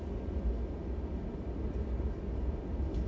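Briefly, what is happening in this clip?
Helsinki tram running, heard from on board: a steady low rumble of wheels on rails and running gear.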